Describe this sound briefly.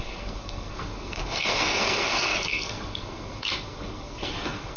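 Light clicks and clatter of N-gauge model freight cars being handled and set onto the track by hand.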